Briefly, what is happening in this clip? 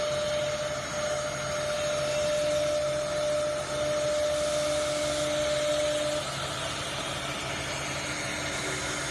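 Spindle motors of a three-spindle CNC router whining at high speed while the bits cut grooves in a board, with a rough cutting hiss underneath.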